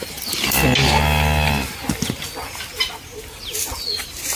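A freshly calved cow mooing once, a low call about a second long, calling for its newborn calf.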